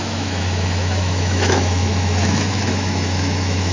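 Hydraulic excavator's diesel engine running steadily under working load as the boom reaches out and the bucket digs, growing slightly louder about a second in.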